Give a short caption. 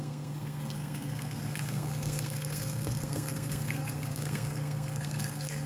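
Chicken pieces frying in oil in a pan, a steady sizzle with fine crackling pops.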